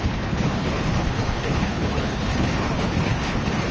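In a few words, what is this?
car wash dryer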